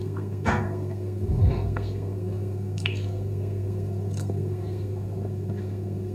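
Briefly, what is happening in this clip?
A person chewing food with the mouth closed: a few short, wet mouth clicks and smacks.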